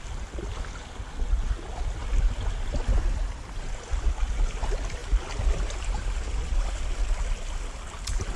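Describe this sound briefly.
Shallow river water running and rippling over stones, a steady wash.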